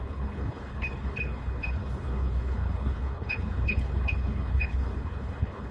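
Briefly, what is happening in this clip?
Short high beeps from a handheld petrol pump billing machine as its keypad keys are pressed, about a dozen at uneven intervals, some in quick runs of three or four.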